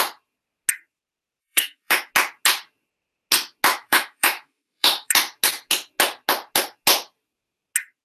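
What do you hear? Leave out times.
Hand claps tapping out a written rhythm exercise: single sharp claps in groups of quick eighth- and sixteenth-note figures, broken by pauses.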